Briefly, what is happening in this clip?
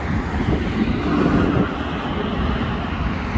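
City transit buses driving past in street traffic.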